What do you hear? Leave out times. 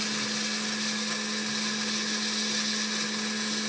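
Small hobby CNC machine's spindle motor running steadily while milling a pocket: a constant hum with a high, hissing whine.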